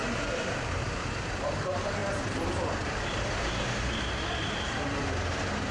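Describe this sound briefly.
A motor vehicle's engine running as a low steady rumble, with indistinct voices in the background.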